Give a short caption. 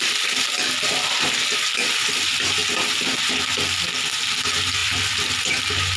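Garlic-ginger paste sizzling in hot oil in a metal kadhai, stirred with a spatula that ticks and scrapes against the pan.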